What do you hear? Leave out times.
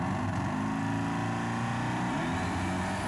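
Ford Mustang drag car's engine revving hard.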